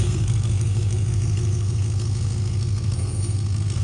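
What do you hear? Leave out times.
2015 Ford F-250 Super Duty's 6.2-litre gasoline V8 idling steadily, a low even hum.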